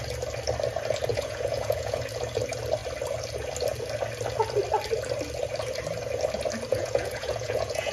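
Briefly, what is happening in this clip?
Thin stream of tap water from a kitchen faucet falling into a water-filled ceramic bowl in a stainless steel sink, a steady splashing trickle.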